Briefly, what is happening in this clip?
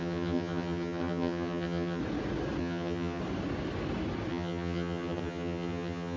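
Burner of a large horizontal steam boiler firing.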